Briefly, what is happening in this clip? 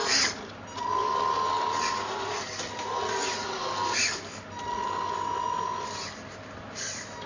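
Radio-controlled 1/14 scale Tamiya Mercedes-Benz Actros tipper truck running under power.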